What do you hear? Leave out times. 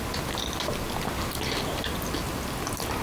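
A person chewing a mouthful of soft boiled purple yam.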